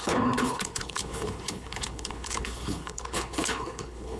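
Clicks, rattles and light knocks from a Craftsman electric chainsaw being handled: the saw chain clinking on its bar and the plastic housing knocking, with one louder knock about a quarter second in.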